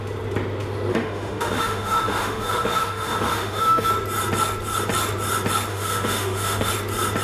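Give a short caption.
Rapidor Manchester power hacksaw.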